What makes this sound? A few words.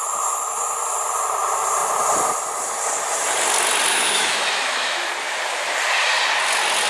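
diesel train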